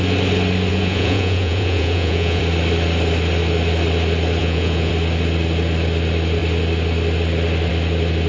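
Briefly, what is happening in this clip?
Cockpit noise of a Saab 340's twin General Electric CT7 turboprops and propellers: a loud, steady, deep drone. A higher hum above it wavers in and out.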